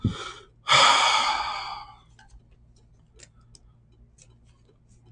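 A man's long, heavy sigh about a second in, a breathy exhale that fades away over about a second, voicing his exasperation. A few faint light clicks follow as the cards are handled.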